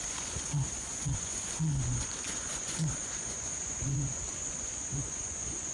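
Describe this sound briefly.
Steady high-pitched drone of insects such as crickets or cicadas.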